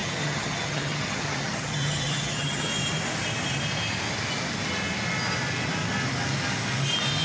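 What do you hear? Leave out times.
Congested city road traffic of jeepneys, cars, trucks and motorcycles: a steady mass of engine hum and road noise.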